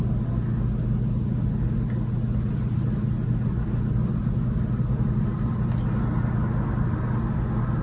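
Steady low hum of room background noise, with no speech.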